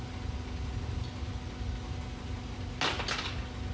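Two sharp knocks about a third of a second apart, about three seconds in, from the IPS busbar tube clamp hardware being worked on. They sound over a steady low rumble and hum.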